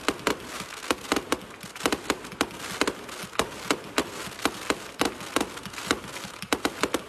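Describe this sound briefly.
Fireworks cakes firing.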